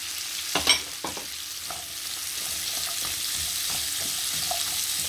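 Sliced onion and celery sizzling in oil in a frying pan while being stirred with a wooden spoon, with a couple of short knocks of the spoon about half a second in.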